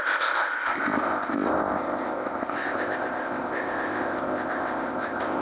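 Suzuki DR650's single-cylinder four-stroke engine being started. It catches about half a second in and then runs steadily.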